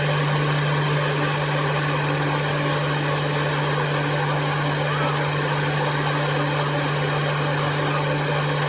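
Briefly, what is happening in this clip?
Borewell drilling rig's engine running steadily.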